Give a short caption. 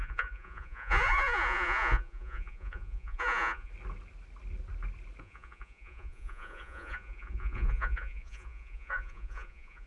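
RS600 sailing dinghy's hull rushing through the water, with spray splashing up in short louder bursts a few times, over a deep rumble of wind buffeting the boat-mounted microphone.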